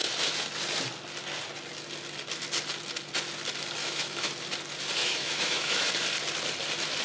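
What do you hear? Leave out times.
Thin disposable plastic gloves crinkling and rustling as gloved hands press and wrap soft dough around a ball of filling.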